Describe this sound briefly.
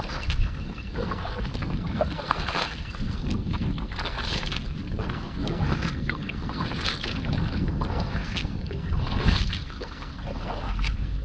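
Kayak being paddled.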